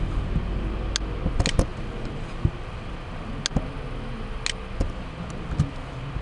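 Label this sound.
computer keyboard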